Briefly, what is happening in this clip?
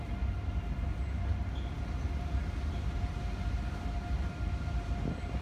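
A train running across a steel railway bridge close by: a loud, steady low rumble with an even whine over it.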